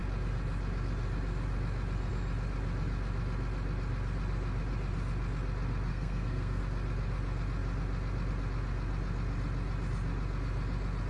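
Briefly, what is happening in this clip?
A vehicle engine running at a steady idle.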